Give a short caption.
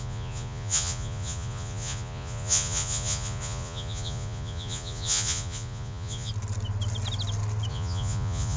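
Baby chicks peeping in runs of short, high chirps, with scattered sharp clicks and rustles of dry leaves as they peck and scratch. A steady low hum lies underneath.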